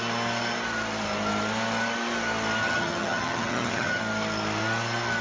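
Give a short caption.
Small engine of a handheld leaf blower running.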